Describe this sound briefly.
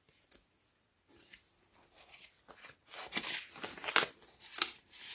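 Paper cards rustling and scraping against the paper pages of a handmade journal as they are handled and slid into a page pocket.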